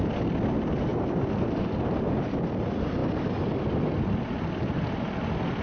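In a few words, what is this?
tractor engine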